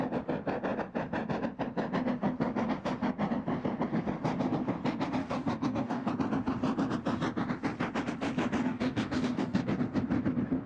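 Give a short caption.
Somerset & Dorset Joint Railway 7F 2-8-0 steam locomotive No. 88 working a train, its exhaust beating in a rapid, even rhythm.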